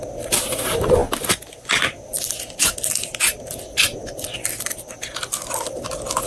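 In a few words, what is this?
slime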